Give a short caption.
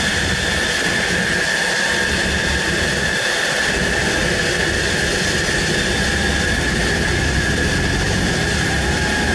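Jet aircraft turbine running steadily, a constant high whine over a rushing hiss.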